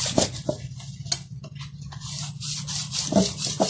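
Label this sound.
sandpaper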